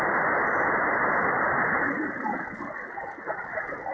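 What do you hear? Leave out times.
Malachite DSP software-defined receiver's loudspeaker hissing with band noise on the 27 MHz CB band in USB mode.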